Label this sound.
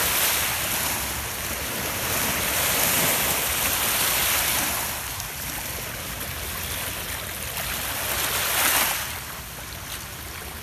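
waves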